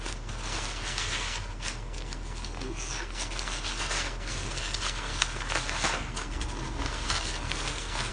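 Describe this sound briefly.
Fabric of a packable rain cover rustling and crinkling as it is handled and pulled out of its stuff sack, with scattered small ticks and crackles.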